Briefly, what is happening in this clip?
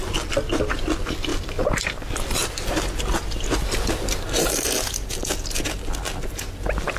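Close-miked hand-peeling of a large marinated prawn: its wet shell cracks and crackles in a dense run of clicks.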